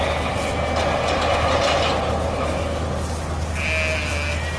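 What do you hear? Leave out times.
Goats bleating.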